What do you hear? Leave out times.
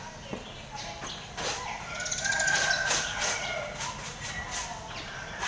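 Light clicks and knocks of plastic toys as a toy fishing rod is worked over a basin of toys.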